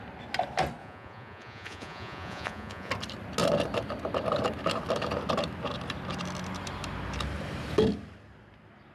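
Gas pump nozzle handled and hung back on the pump with a few sharp clunks, then a run of small clicks and rattles as the car's gas cap is screwed back onto the filler neck, ending in one loud knock, the fuel door or cap being shut.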